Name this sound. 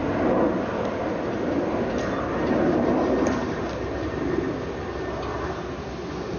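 crowd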